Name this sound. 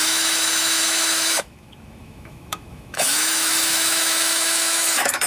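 drill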